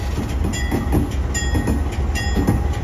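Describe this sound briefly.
Diesel locomotive rolling slowly past close by, its engine giving a steady low rumble while the wheels click and knock over the rail joints.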